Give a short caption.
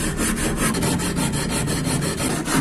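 Hand file rasping over the wooden handle scales of a full-tang karambit in quick, even back-and-forth strokes, shaping the wood flush with the steel.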